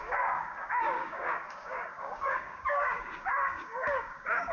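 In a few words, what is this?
hounds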